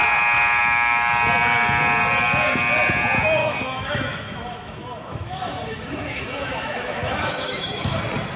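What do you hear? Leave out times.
Indoor basketball game.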